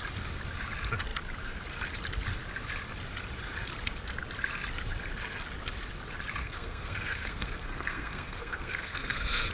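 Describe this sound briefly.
Kayak being paddled.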